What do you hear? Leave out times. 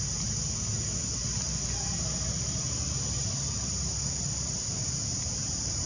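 Steady high-pitched insect chorus, with a low rumble of wind on the microphone underneath.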